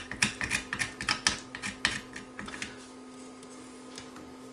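Quick, irregular clicks and taps of a hand tool against the receiver's circuit boards and metal chassis. They stop about three seconds in, leaving a faint steady hum.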